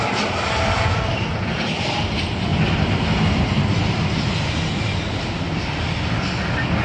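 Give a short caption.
Intermodal freight train's double-stack container well cars rolling past, with a steady noise of steel wheels on the rails.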